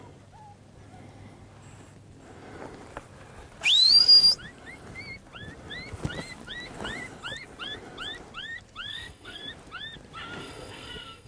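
A loud, sharp whistle glides steeply upward about three and a half seconds in. A quick run of short, high chirping calls follows, about three a second, each rising then dropping.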